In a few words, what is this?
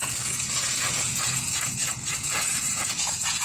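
leaves rustling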